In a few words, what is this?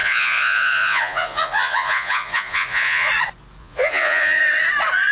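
woman's voice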